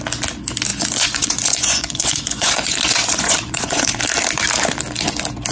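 A 2019 Panini Prizm football trading-card pack wrapper being torn open and crinkled by hand: a quick, uneven run of crackles and rips.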